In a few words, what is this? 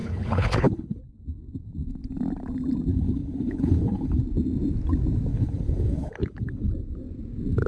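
water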